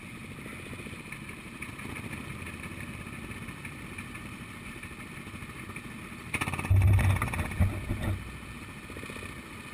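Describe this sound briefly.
Go-kart engine running, heard from the kart's onboard camera.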